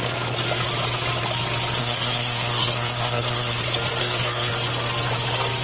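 Panasonic NA-W528B twin-tub washing machine's wash motor running with a steady hum while the pulsator churns and swirls the water in the tub. The machine is running at full strength after a new capacitor and a reversed drive belt.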